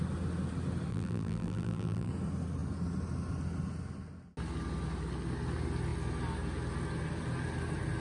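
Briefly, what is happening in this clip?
Diesel engine of a Kubota DC-105X rice combine harvester running steadily.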